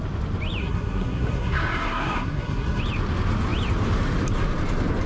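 Road traffic passing close, with a truck's engine rumbling as it goes by. A vehicle horn honks once for about half a second about one and a half seconds in, and short high chirps sound a few times.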